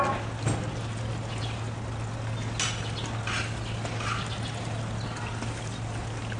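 A cow licking another cow's head and neck: a few short licking sounds in the first half, the first one loudest, over a steady low hum.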